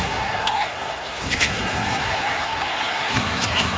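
Arena crowd noise during live basketball play, with a few bounces of the ball on the hardwood court and short sneaker squeaks.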